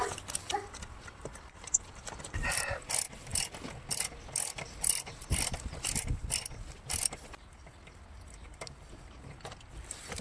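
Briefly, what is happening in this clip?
10 mm socket ratchet clicking in quick irregular runs as the undertray screws are loosened.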